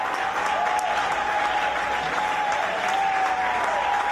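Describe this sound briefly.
Audience applauding steadily.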